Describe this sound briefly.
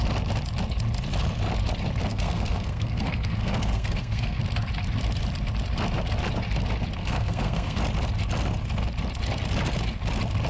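Road bike and its camera mount rattling hard over cobblestones: a dense, continuous clatter over a low rumble.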